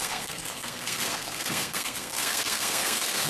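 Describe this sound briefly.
Puppies scuffling on newspaper and against a fabric play tunnel.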